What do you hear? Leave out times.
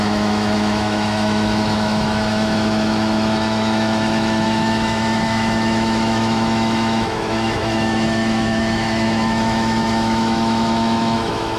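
Peugeot 103 moped's two-stroke single-cylinder engine running at steady high revs under way, with a few brief dips in the engine note.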